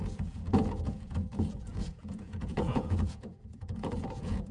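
Irregular clicks, knocks and scrapes of a plastic faucet mounting nut being snugged up by hand under a kitchen sink.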